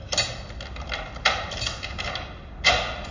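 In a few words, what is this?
knocks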